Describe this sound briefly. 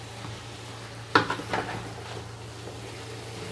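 Chicken pieces sautéing in an aluminium pot with a steady sizzle, while a wooden spatula stirs them, scraping and knocking against the pot now and then.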